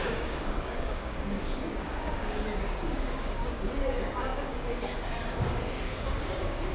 lisbon, airport - soundwalk
soundwalk through different parts and levels of lisbon airport. walks starts at the entrance 1st floor and ends in parking area.
binaural, use headphones.
Lisbon, Portugal, 4 July 2010, ~13:00